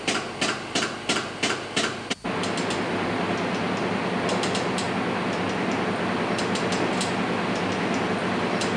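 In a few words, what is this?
chain hoist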